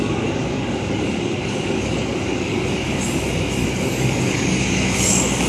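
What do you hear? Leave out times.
Argo Parahyangan passenger train's stainless-steel coaches passing through at speed.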